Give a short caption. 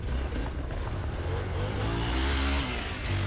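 Hero Xpulse 200's single-cylinder engine running under way as the bike rides a muddy dirt track, heard from the handlebars.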